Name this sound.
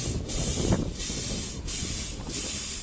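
steam roller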